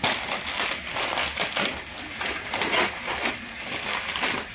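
Small fish being cleaned on a boti, an upright curved kitchen blade fixed in a wooden block: a run of quick, irregular crinkly scraping strokes as the fish is drawn against the blade to scrape it, stopping just before the end.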